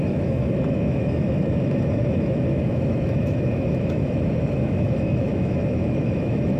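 Steady cabin noise of a Boeing 787 Dreamliner in flight, heard from inside the cabin beside the engine: a deep, even rush of jet engine and airflow with a thin steady high tone over it.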